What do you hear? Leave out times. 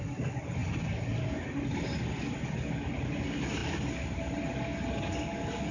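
City route bus's engine running with road and tyre noise, heard from inside the passenger cabin at the front while the bus drives along.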